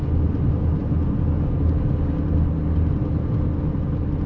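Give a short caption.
Pickup truck cab noise while driving at road speed: a steady low drone of engine and tyres on the road.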